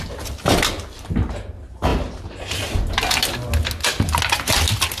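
Irregular knocks and thuds with clicks between them, the loudest about three-quarters of half a second in.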